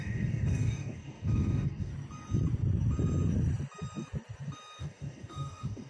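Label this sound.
excavator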